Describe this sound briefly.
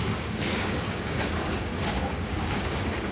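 Freight cars of a passing manifest train (tank cars, covered hoppers and boxcars) rolling by close at hand: a steady rumble of steel wheels on rail, with repeated clacks as the wheels cross the rail joints.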